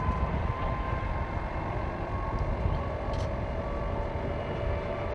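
AAV-7A1 tracked amphibious assault vehicle driving, its diesel engine and tracks running steadily. About five seconds in it becomes abruptly much louder, heard up close from on board the vehicle.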